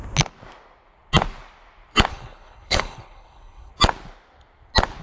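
Six 9mm pistol shots from a Beretta 92, fired one at a time at uneven gaps of about a second while engaging targets, each crack followed by a short echo.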